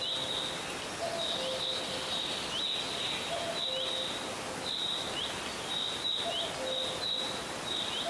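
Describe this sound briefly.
Birds calling outdoors.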